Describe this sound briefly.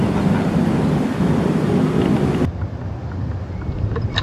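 Steady low wind rumble on the microphone.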